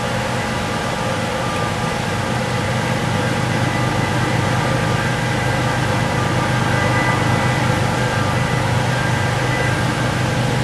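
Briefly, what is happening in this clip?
Norfolk Southern diesel locomotives rolling past.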